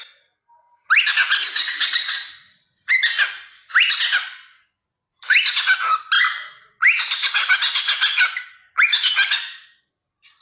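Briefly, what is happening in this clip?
Cockatiel calling: a string of harsh separate calls.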